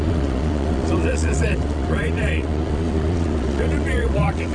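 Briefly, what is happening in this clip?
Sherp all-terrain vehicle's diesel engine running at a steady pitch as it pushes through tall cattails, heard from inside the cab. Brief voices break in a few times over the engine.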